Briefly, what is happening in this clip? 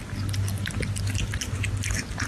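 A kitten chewing and biting raw minced meat from a bowl: faint, irregular wet clicks and smacks of its jaws, over a steady low hum.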